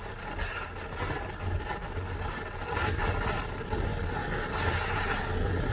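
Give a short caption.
Motorcycle engine running at a steady cruise on the open road, with wind rush on the microphone and tyre noise.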